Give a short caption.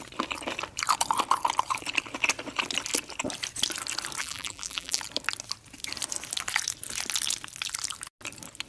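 Close-miked eating sounds of creamy white-sauce pasta with shrimp: wet chewing and slurping of sauced noodles, a dense run of small sticky, wet clicks.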